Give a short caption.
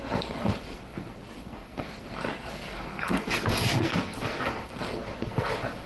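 Two dogs play-wrestling.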